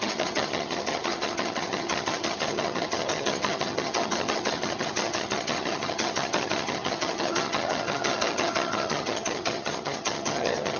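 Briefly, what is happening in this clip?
CNY E900 computerised embroidery machine stitching a design: a steady run of rapid needle strokes, with a faint higher whine coming and going a few times. This is a test run after repair of a machine that had been dead, and it runs smoothly without stalling or thread breaks.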